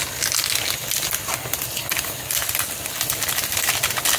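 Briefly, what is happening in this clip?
Foil seasoning sachets from instant ramen crinkling as they are handled, torn and shaken out over the pot, in several spells with quieter gaps between.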